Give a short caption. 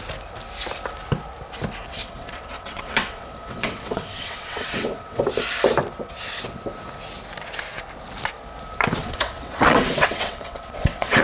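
Rustling and crinkling of a large paper backscene print as it is peeled back from the wall and smoothed down by hand and with a paste brush, with scattered light taps.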